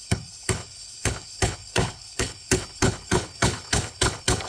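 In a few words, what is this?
chopping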